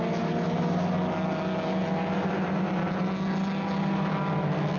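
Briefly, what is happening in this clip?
A field of historic saloon race cars driven hard through a corner, several engines overlapping.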